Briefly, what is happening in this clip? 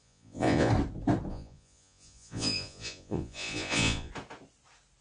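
Knocks and clatter from working a small heat press, in two bursts.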